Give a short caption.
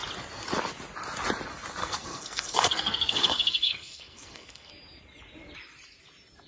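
Footsteps of people walking over a dirt forest track littered with broken branches, with birds chirping.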